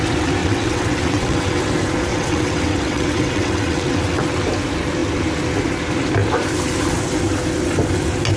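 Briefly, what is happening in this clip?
Fish curry in coconut milk simmering in a nonstick pan, a steady bubbling hiss. A spatula stirs it, giving short taps and scrapes against the pan now and then.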